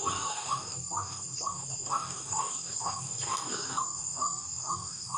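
An animal calling in the night, a short note falling in pitch repeated very regularly about twice a second, over a steady high-pitched drone of crickets. A single sharp click sounds about three and a half seconds in.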